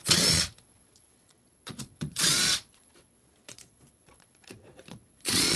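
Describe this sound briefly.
Cordless drill/driver running in several short bursts.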